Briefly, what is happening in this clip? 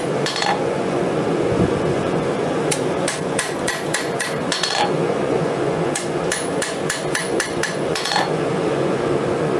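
Hand hammer striking a red-hot knife blade on a steel anvil in runs of quick blows, with the anvil ringing at each strike and short pauses between runs. A steady hum runs underneath.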